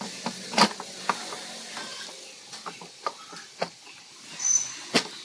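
Scattered clicks, knocks and light metallic clinks of tools and metal parts being handled while a washing machine clutch is fitted, with a brief high ring about four and a half seconds in.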